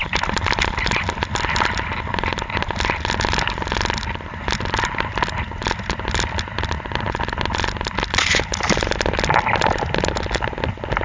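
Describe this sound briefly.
Handling noise: dense, irregular rustling, scraping and crackling from something rubbing against the covered camera and its microphone, with scattered knocks.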